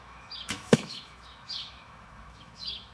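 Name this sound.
arrow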